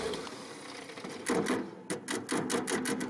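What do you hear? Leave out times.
Jeep Willys engine being started.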